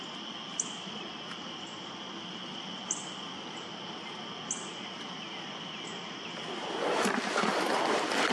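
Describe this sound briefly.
A steady, high-pitched insect chorus, like crickets trilling, with a few short, very high chirps.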